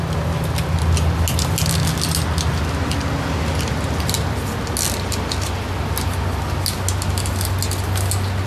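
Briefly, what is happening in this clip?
New chainsaw chain being handled and untangled, its links clinking and rattling in scattered short clicks.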